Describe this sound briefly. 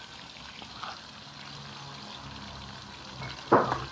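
Food sizzling as it fries in hot oil, a steady hiss, broken by sharp knocks.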